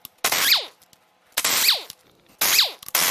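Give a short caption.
Impact wrench loosening main bearing cap bolts: about seven short bursts of hammering, each ending in a falling whine.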